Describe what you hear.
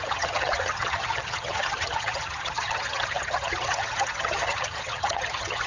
Soundscapes > Nature
r17 babbling brook
Field recording. Babbling brook. Recorded April 7th, 2025 on iPhone 11 version 16.2 with Voice Memos application. No additional microphones, mufflers or hardware used in recording. Pure sound, pure nature. No edits. Feint bird call nearing the end.